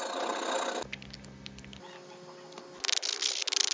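A hand file rasping against a small painted metal jig head for about a second, then a quiet stretch with a faint hum, then a quick run of short scraping strokes near the end.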